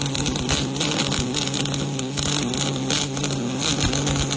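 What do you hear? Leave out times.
MAG welding arc from a wire-fed torch, giving a steady, dense crackling buzz as it lays a weld bead.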